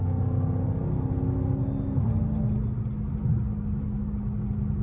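Dodge Charger SRT 392's 6.4-litre HEMI V8 pulling under acceleration at freeway speed, heard from inside the cabin with road noise. Its pitch steps down about two seconds in.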